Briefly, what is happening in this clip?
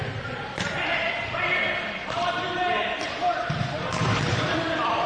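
Futsal ball kicked and bouncing on a hard indoor court.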